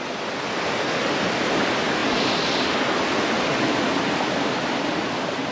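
Waterfall pouring into a rocky bathing pool: a steady rush of falling water, swelling slightly in the first couple of seconds.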